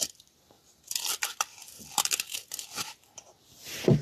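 Snow crunching and clothing rustling in short crackly bursts as a person kneeling in the snow shifts, after a light click near the start as the aluminium Trangia windshield settles on the stove base.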